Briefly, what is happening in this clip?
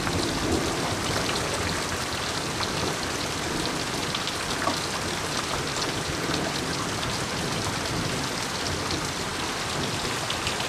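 Heavy rain pouring steadily during a summer thunderstorm.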